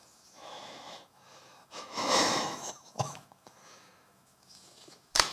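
A quiet room with a soft breathy sigh about one and a half seconds in, a small tap, and a sharp click near the end as a felt-tip marker is set down on the table.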